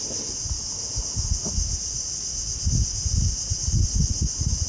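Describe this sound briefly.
Steady high-pitched chorus of insects droning without a break.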